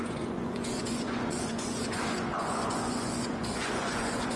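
Aerosol spray can hissing as enamel primer is sprayed onto a plastic football helmet shell. It sprays in spurts with brief breaks between passes, and one spurt about two seconds in is louder.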